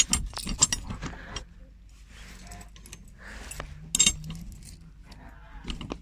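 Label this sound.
keys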